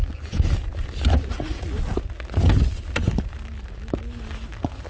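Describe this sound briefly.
Wind rumbling on the microphone, with several irregular dull thumps and a couple of sharp clicks from the phone being handled under an umbrella in the rain.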